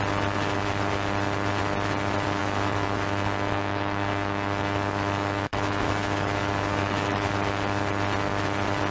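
Steady radio static from an AM radio with no signal: a hiss with a strong low hum and faint steady tones underneath. It cuts out for an instant about five and a half seconds in.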